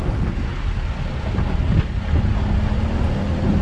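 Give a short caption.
Car driving on a winding mountain road, a steady low rumble of engine and tyre noise.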